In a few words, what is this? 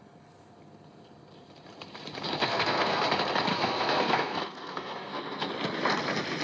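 vehicle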